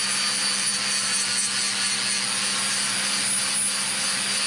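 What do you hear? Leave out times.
Handheld angle grinder grinding steel along the edge of a steel-sheathed door, running steadily under load with an even, high whine.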